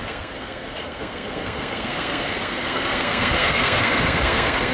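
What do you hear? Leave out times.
Strong storm wind gusting through leafy trees.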